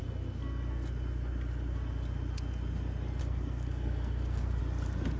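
Fishing boat's engine running with a steady low rumble, with scattered light clicks over it.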